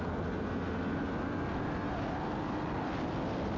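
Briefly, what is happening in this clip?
Sport motorcycle engine at full racing pace, its pitch repeatedly climbing and falling as it is revved through the gears and eased off into corners, under a heavy rush of wind.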